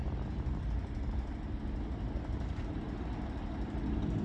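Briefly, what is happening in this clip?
Class 50 diesel locomotive with its English Electric 16-cylinder engine running as it approaches in the distance, a steady low drone.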